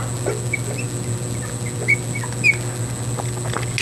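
Marker squeaking on a glass lightboard while a word is written: faint short chirps, with a few light taps of the tip on the glass.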